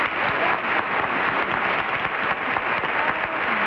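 Studio audience applauding, a steady patter of many hands clapping.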